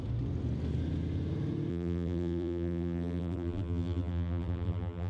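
A car engine running loud and steady.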